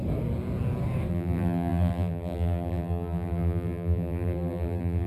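Motocross dirt bike engine idling steadily.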